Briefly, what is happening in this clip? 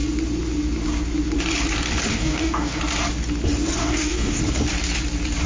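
Farofa of toasted cassava flour being stirred and scraped around a hot pan with some sizzling, in irregular strokes over a steady low hum.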